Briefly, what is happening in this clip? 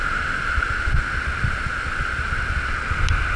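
White water rushing over a rocky rapid, a steady hiss, with uneven low rumbling underneath.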